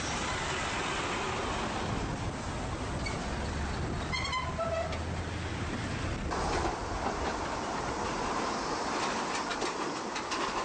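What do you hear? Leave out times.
Heavy diesel tractor-trailer trucks hauling shipping containers and empty container chassis driving past close by: a steady, loud mix of engine and tyre noise.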